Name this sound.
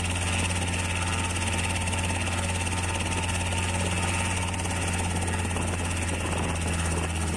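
helicopter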